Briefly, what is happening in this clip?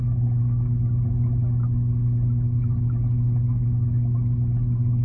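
Aquarium filter pump humming steadily, heard underwater inside the fish tank, with a faint irregular crackle of water over the hum.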